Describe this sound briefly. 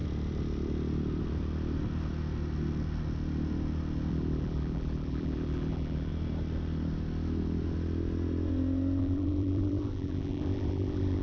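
Hawk 250cc dual-sport motorcycle's single-cylinder four-stroke engine running under way, its valve lash freshly adjusted.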